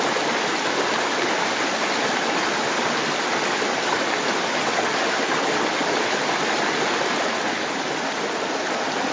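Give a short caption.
Mountain stream running over rocks and small cascades, a steady, even rush of water.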